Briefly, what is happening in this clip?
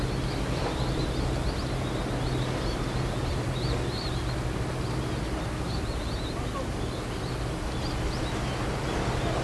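Steady low drone from a large passenger ferry's engines, a few fixed low tones held throughout. Faint, short high-pitched chirps come and go over it.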